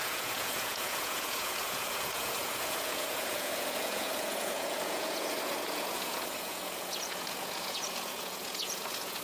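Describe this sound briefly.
Road traffic noise, trucks and cars passing close by, heard from a moving bicycle with wind rushing over the microphone.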